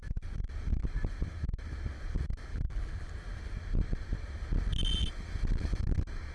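Wind buffeting the microphone of a Suzuki Gixxer SF 250, ridden at road speed, with the bike's single-cylinder engine and road noise beneath it. A short, high steady tone sounds about five seconds in.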